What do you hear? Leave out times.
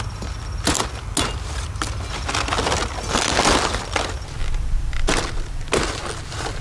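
A few sharp, separate knocks or snaps, with short stretches of rustling or scraping between them.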